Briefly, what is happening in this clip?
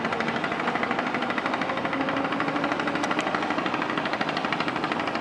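Boat engine running steadily with a fast, even clatter, a few faint tones drifting up and down above it.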